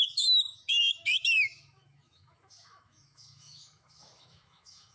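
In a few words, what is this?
magpie-robin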